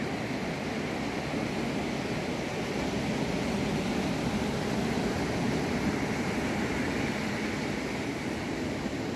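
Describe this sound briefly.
Ocean surf breaking around the pier pilings.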